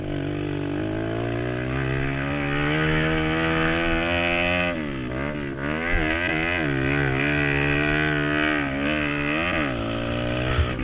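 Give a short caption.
2010 Kawasaki KLX110L pit bike's small air-cooled four-stroke single revving up and down through the gears on a dirt track, the pitch climbing and falling over and over.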